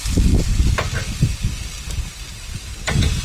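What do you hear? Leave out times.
Chicken breasts sizzling on a small portable charcoal grill as they are turned with a fork.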